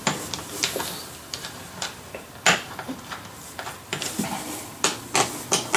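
Light, irregular clicks and taps of metal hardware being handled and turned by hand on a drum throne's backrest mount, with two sharper clicks, about two-thirds of a second in from the middle and near the end.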